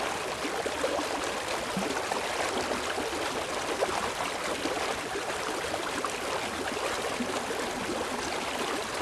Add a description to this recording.
small runoff creek and the Bankhead ghost town